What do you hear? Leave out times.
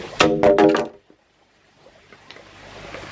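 A long green bamboo pole dragged and scraping over dry dirt, with knocks.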